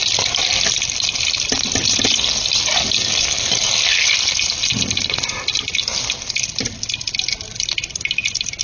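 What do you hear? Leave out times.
Hot oil sizzling and crackling in a kadhai of deep-fried pakoras, with scattered sharp pops.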